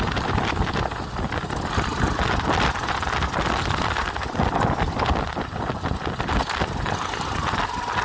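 Wind buffeting the microphone on a moving motorcycle, in irregular gusts, with the motorcycle's engine running underneath.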